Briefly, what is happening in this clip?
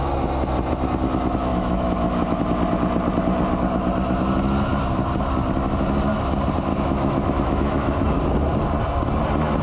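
Sherco trials motorcycle engine running while riding on pavement, its pitch rising and falling with the throttle.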